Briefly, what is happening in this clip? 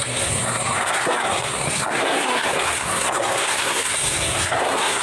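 Footsteps splashing and sloshing through waterlogged swamp grass.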